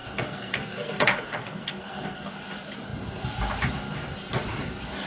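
Scattered light clicks and rustles of wire leads and plastic connector parts being handled and pushed into place inside an opened tumble dryer, several sharper clicks about half a second in and again near the end.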